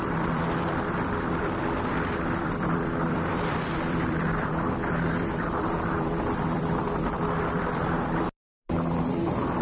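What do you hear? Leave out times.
Speedboat engine running steadily at speed, with wind buffeting the microphone and rushing water.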